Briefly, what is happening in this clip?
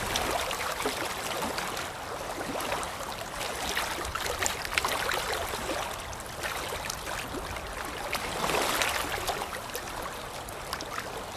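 Goldfish tank water gurgling and bubbling.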